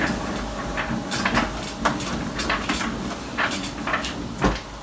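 Cloth wiping marker writing off a whiteboard: a run of quick rubbing swishes, stroke after stroke, with a soft knock near the end.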